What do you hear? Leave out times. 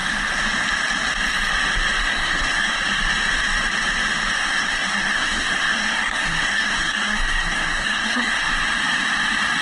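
Steady flowing-water noise.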